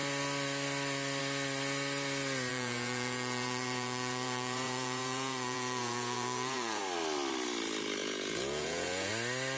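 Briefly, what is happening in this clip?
Chainsaw ripping lengthwise along a squared timber in a freehand milling cut, its engine running steadily at high speed under load.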